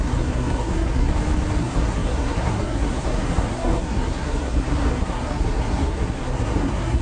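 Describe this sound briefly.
Electric motors and propellers of a small camera drone, heard from its onboard camera: a steady whine over heavy wind rumble on the microphone.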